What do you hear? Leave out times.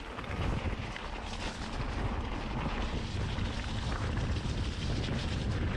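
Mountain bike rolling fast down a rough dirt and gravel trail: continuous tyre noise and wind rumble on the camera microphone, with frequent short knocks.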